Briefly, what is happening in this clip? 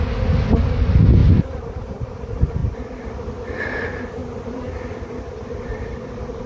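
Swarm of thousands of honeybees buzzing in a steady drone around an open hive.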